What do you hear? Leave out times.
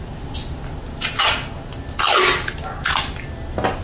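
Tape being pulled off a roll and torn for placing under the eye: about six short rasps and clicks.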